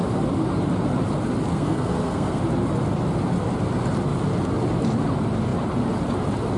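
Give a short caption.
Wind buffeting the camcorder microphone in a steady, dense low rumble, with the engines of passing river boats mixed in.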